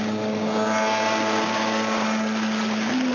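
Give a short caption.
Two-stroke 750 jet ski engine of a homemade 3 m jet dinghy running at speed, a steady pitched engine note.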